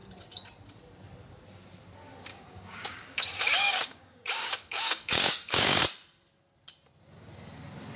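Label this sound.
impact wrench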